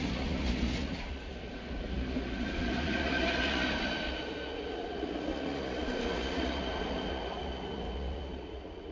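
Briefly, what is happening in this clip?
ČD class 471 CityElefant double-deck electric unit pulling into the platform and slowing to stop, with wheels rumbling on the rails.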